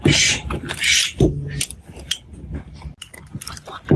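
Amplifier circuit board handled on a workbench: two short scraping rubs in the first second and a half, scattered small clicks, then one sharp knock near the end as the board is moved.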